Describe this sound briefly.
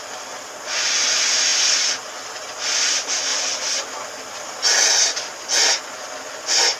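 Cup ramen noodles being slurped.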